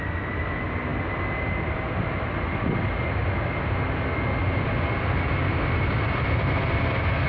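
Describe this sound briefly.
Boeing 747 jet engines passing close.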